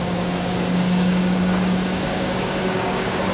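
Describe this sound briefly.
Steady engine drone from the passenger tender holding alongside the ship, its hum slowly rising and falling in pitch, over a wash of general noise.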